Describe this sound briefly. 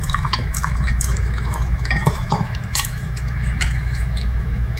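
Small dog licking and eating the last bits of a yogurt fruit salad from a ceramic bowl: faint, irregular wet smacks and clicks of tongue and mouth.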